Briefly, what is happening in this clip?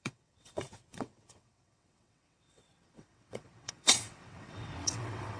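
Several sharp metallic clicks and taps of a long bolt and washer being handled and pushed into place on an engine's intake pipe.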